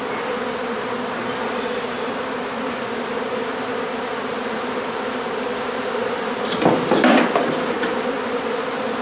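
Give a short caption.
A honey bee colony buzzing steadily as its comb is cut out and handled. A few sharp knocks from wooden frames being handled break in.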